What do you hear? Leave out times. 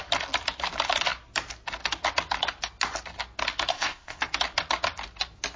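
Fast, irregular clicking that keeps going with only a few brief pauses, like rapid typing on a keyboard.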